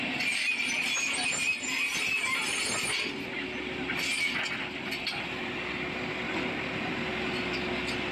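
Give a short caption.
Heavy vehicle running steadily.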